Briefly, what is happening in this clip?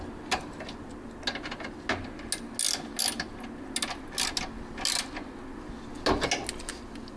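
Hand ratchet wrench clicking in short, irregular runs as a nut under the car is turned with a socket on a long extension.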